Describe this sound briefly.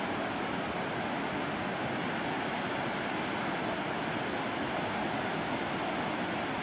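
Ocean surf breaking on a sandy beach: a steady, unbroken rush of waves.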